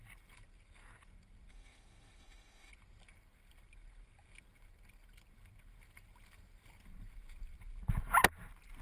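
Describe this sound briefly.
Water slapping and sloshing against a sail kayak's hull right at the waterline.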